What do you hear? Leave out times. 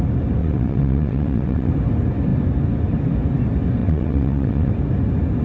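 Cabin noise of an Airbus A320 in flight: its two IAE V2500 turbofan engines and the rushing airflow make a loud, steady low drone, with a few faint steady hum tones above it.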